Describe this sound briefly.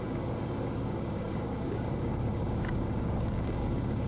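A steady low rumble, like a running motor or traffic, with a few sharp clicks.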